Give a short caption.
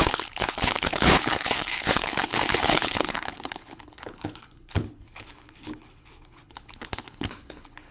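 Clear cellophane wrapper of a football card cello pack crinkling and tearing as gloved hands rip it open and handle it. The crinkling comes in three loud spells, with quieter rustling and small clicks between.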